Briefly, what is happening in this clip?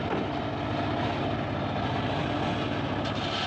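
Homemade engine-driven circular sawmill running steadily as a log is fed along its carriage into the blade.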